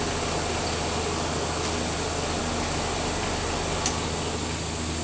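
Vertical milling machine running with a steady low hum, with a few light clicks.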